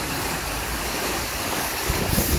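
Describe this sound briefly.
MAN truck's diesel engine running with a steady low rumble under an even wash of noise.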